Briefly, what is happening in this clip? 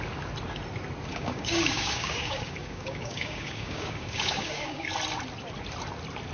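Swimming-pool water trickling and lapping into the grated overflow gutter at the pool edge. Several brief splashes come over it.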